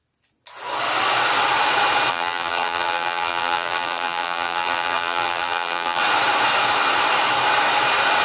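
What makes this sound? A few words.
hair dryer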